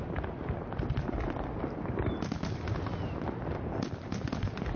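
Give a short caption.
Fireworks display.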